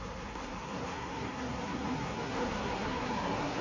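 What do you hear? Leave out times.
3D-printed plastic nozzle parts and servos being handled, with about seven short clicks and knocks as pieces are fitted.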